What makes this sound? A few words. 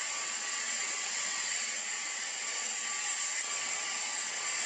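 vacuum cleaner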